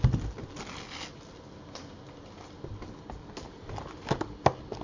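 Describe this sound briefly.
Plastic shrink-wrap torn off a trading-card blaster box and foil card packs crinkling and ripping open by hand: a long string of irregular crinkles and tears, with a few louder rips among them.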